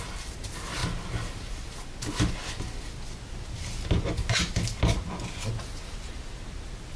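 Metal ice cream scoop scraping and digging into firm frozen ice cream in a plastic tub, with a few sharp knocks and clicks against the container in the middle, the loudest about four and a half seconds in.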